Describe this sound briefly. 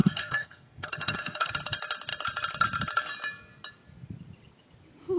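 Cowbell worn on a dog's collar clanking rapidly as the dog moves.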